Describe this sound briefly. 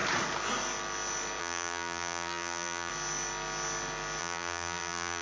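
Steady electrical hum made of several constant tones.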